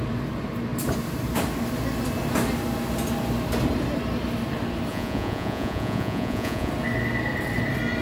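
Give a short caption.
Taipei Metro C321 train (GTO-VVVF) running and stopping at a station.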